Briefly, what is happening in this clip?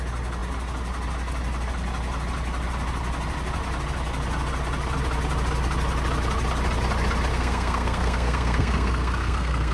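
MAN TGM 18.250 lorry's six-cylinder diesel engine idling steadily.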